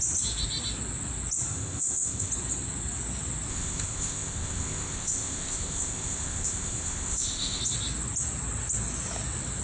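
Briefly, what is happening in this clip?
Steady, high-pitched drone of summer insects such as crickets, with short bird chirps here and there, over a low steady rumble.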